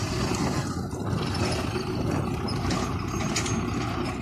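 Belarus MTZ-50 tractor's four-cylinder diesel engine running steadily under load as the loader pushes into a sand heap, with a few short knocks over it.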